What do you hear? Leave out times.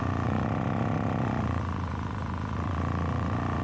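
A 6.5-inch midbass speaker driver playing free-air with no enclosure, its cone making large excursions on a very low bass signal. It gives a loud, steady, buzzy drone full of overtones.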